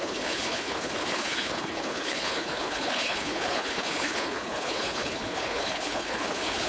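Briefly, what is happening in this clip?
Freight train of open-top hopper cars and tank cars rolling past, steel wheels clattering over the rail joints in a steady rush of noise.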